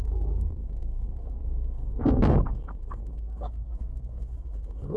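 Low, steady rumble of vehicle engines in street traffic, with a loud sudden noise about two seconds in and a few shorter knocks after it.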